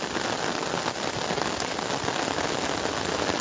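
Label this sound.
rain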